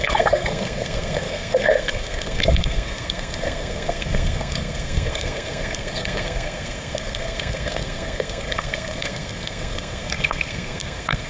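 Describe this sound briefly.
Water moving around an underwater camera, heard muffled.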